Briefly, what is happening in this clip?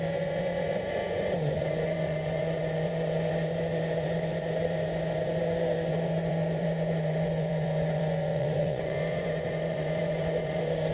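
Kawasaki Z1000SX's 1043 cc inline-four engine running at a fairly steady pitch under way, heard from on board the motorcycle. There are a few brief dips in engine pitch.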